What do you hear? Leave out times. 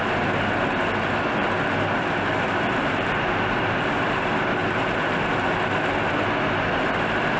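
Steady background noise with no speech.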